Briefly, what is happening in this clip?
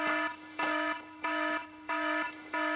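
Mobile phone alarm going off.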